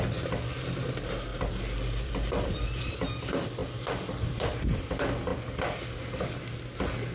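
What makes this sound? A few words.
stirring spoon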